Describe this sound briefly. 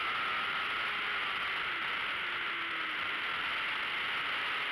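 600cc sport bike engine at racing speed, its pitch rising and falling again and again as the rider works through the gears and slows for corners, over a steady rush of noise.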